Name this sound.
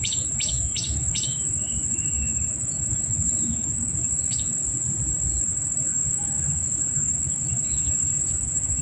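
insects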